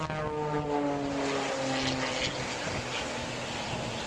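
Propeller-driven aerobatic airplanes flying past. The engine drone drops slowly in pitch over the first two and a half seconds as they go by.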